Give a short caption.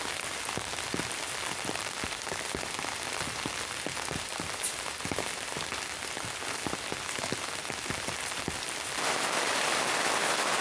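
Heavy rain falling.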